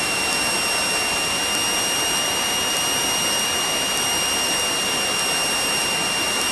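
Steady hiss with a thin, steady high-pitched whine: the open line of a light aircraft's headset intercom, with no engine rumble coming through.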